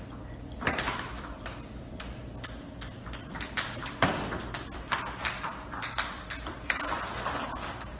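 Plastic practice golf balls thrown and bouncing on a hard tile floor: many light, sharp clicks and clatters at irregular intervals.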